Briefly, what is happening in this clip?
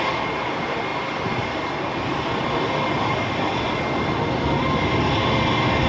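Airbus A320-232's IAE V2500 jet engines heard at a distance as the airliner lands.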